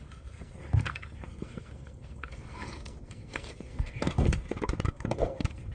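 Scattered knocks and thumps of a freshly caught hilsa flapping against a wooden boat deck: one sharp thump about a second in, then a cluster of quick knocks about four and a half seconds in.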